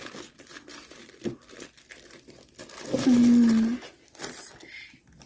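Plastic packaging rustling and crinkling faintly as it is handled. A little after three seconds in, a woman's voice holds a short 'euh' sound for just under a second.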